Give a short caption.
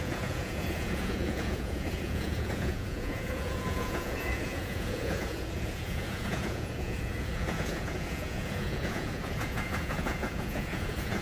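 Norfolk Southern freight train cars rolling past in a long steady rumble, with the clickety-clack of wheels over the rail joints and faint thin squeals from the wheels now and then.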